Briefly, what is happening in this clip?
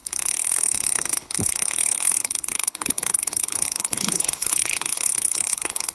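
Fishing reel clicking very rapidly and continuously, stopping briefly a few times, while a large fish is played on the line.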